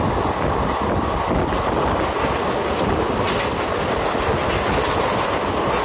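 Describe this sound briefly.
Passenger train running at speed, heard from a carriage: a steady rumble and rush of wheels on rail, with runs of clicking as the wheels pass over rail joints.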